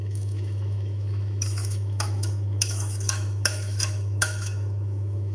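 A metal spoon clinking and scraping against a plate while pushing a food mixture off it into a frying pan: about seven sharp clinks, the sharpest between two and a half and four seconds in. A steady low hum runs underneath.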